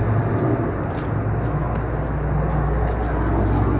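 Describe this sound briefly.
Military aircraft engines droning overhead as a formation flies past: a steady deep hum whose low tones waver slightly in pitch.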